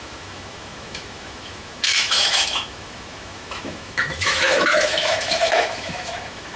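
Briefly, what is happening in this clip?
A stainless steel cocktail shaker clanks and clinks as it is opened and handled.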